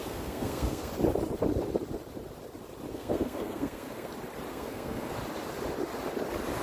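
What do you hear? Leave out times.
Small sea waves washing up over wet sand and breaking around rocks.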